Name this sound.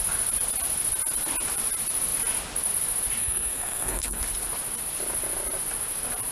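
insects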